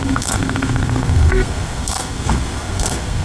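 Three short computer mouse clicks spread over a few seconds, over a steady low hum.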